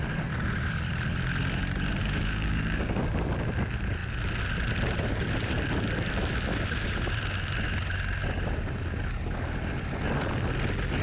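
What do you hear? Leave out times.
Motorcycle riding at road speed: wind noise on the bike-mounted microphone over the steady running of the motorcycle's engine.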